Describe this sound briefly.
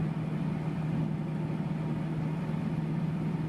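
Light aircraft's piston engine and propeller running steadily in flight, heard from inside the cabin, a loud hum at one unchanging pitch.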